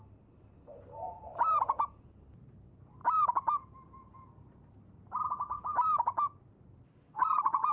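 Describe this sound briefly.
Zebra dove (Javanese perkutut) cooing.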